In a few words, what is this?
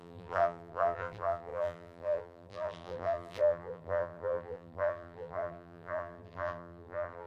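dog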